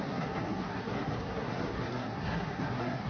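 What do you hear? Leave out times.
Steady road and engine noise heard inside the cabin of a moving passenger van.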